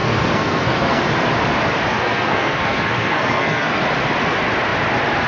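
Loud, steady hiss of white noise or static, even and unchanging.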